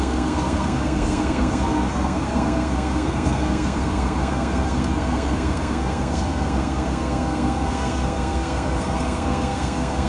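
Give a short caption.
Matsuura Railway MR-600 diesel railcar running, heard from inside the car.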